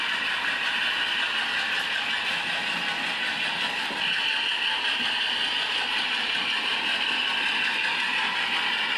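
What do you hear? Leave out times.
Train running sound: a steady rumble and rattle of rolling stock.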